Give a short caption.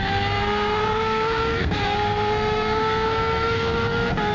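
A Kawasaki Ninja H2's supercharged inline-four is blipped several times.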